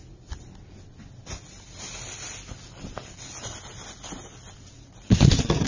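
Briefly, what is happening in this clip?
Cleaning noises.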